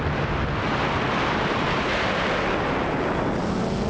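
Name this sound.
drone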